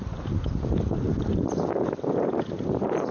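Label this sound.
footsteps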